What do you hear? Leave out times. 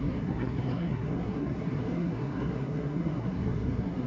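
M7 electric commuter train standing at the platform, its steady low hum running.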